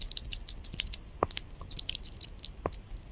Sound effects > Human sounds and actions
Female masturbating ( wet no vocal )
cum, female, masturbating, orgasm, sexual, woman